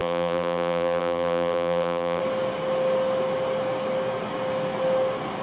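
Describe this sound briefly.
Upright vacuum cleaner running on carpet, a steady whine over a rushing hiss.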